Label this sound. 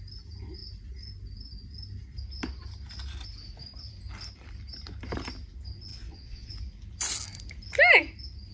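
cricket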